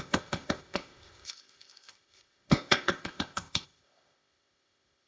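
Meat mallet pounding a chicken breast through greaseproof paper on a plastic chopping board to flatten it: a quick run of strikes for just over a second, a pause, then a faster run of about ten strikes around two and a half seconds in.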